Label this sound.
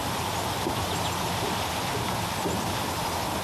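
ambient noise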